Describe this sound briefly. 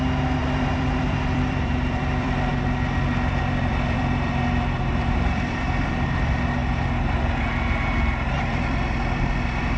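Honda ST1300 Pan European's V4 engine running steadily at motorway cruising speed over a low wind and road rumble.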